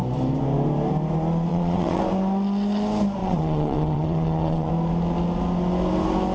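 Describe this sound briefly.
Ford Escort XR3i race car's four-cylinder engine running hard under load, heard from inside the stripped, roll-caged cabin.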